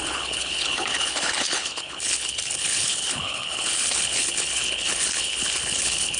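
Hands rummaging in a stone-lined earth oven: dry, charred leaf wrapping crinkling and rustling, with scattered sharp clicks and scrapes of stones and dirt.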